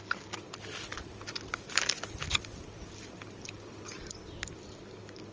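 Popping candy crackling in the mouth: irregular sharp pops and clicks, the loudest about one and a half to two and a half seconds in, with a short closed-mouth 'mm' near the end.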